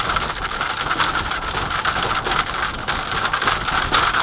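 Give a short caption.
Wind buffeting the microphone of a camera carried by a rider on a galloping horse: a loud, steady rush of noise that does not let up.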